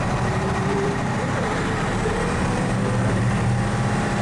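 Diesel engine and drivetrain of a 1976 FBW bus running steadily under way, heard from inside the bus near the front, with a thin whine that rises slowly in pitch.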